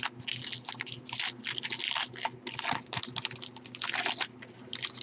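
Foil trading-card pack wrapper crinkling and tearing as it is pulled open by hand: a quick run of irregular short rustles and crackles that stops about five seconds in.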